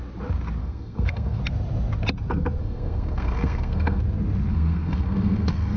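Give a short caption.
Steady low rumble of wind and rolling noise picked up by a camera riding on a mountain bike, with traffic on the road alongside. A few sharp knocks come through as the bike goes over bumps.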